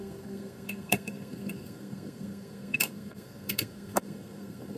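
Small metal-on-metal clicks and taps of a screwdriver and screws being fitted to a Stirling engine's crank linkage, a handful of sharp ticks spaced irregularly over a faint steady hum.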